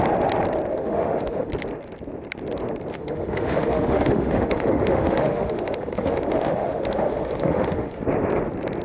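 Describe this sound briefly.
Heavy wind buffeting the microphone of a helmet camera on a mountain bike descending a wet, muddy trail in a storm, with many small clicks and rattles from the bike over the rough ground.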